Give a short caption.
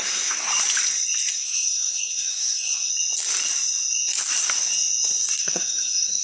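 Footsteps on a wet, muddy, leaf-covered forest trail, coming in bursts.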